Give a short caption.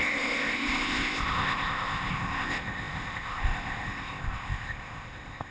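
Honda CR250 two-stroke motocross engine heard from the rider's helmet, revving up and down through the gears.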